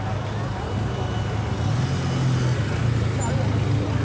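A vehicle engine running steadily with a low hum, slightly stronger about halfway through, under crowd chatter.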